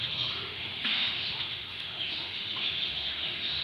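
Outdoor ambience: birds chirping over a steady high hiss, with a single sharp click about half a second in.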